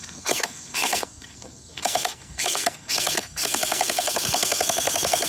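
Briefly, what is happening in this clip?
Electric gel blasters firing: six short bursts of a few rapid shots each.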